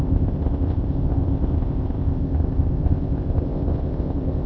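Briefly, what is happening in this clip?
Small dual-sport motorcycle engine running under way, heard from the rider's seat, its note stepping up and down in pitch several times through the gears.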